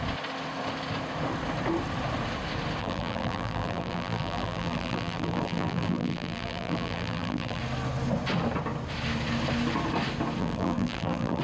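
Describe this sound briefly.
Heavy diesel construction machinery running steadily, with scattered clanks and knocks from the work.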